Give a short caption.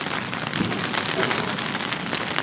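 Steady rain falling and striking surfaces.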